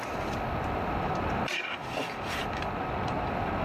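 Steady background hiss with a few light clicks from a stylus being handled, the clearest one a little under two seconds in.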